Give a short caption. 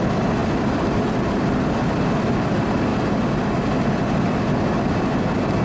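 Several large farm tractors' diesel engines idling together in a steady, continuous rumble.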